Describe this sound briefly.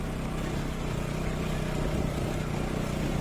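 Motorcycle engine running steadily while it is ridden along a rough, stony dirt track, heard from the rider's seat.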